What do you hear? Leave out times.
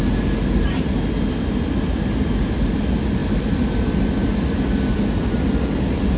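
Steady noise of jet engines and rushing air heard inside an Airbus A320's passenger cabin on final approach, a deep rumble with a faint steady whine above it.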